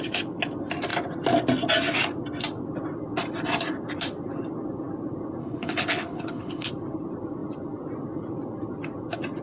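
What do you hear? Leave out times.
Foam board being held and shifted by hand while hot glue sets: irregular small clicks and scratches over a faint steady hum.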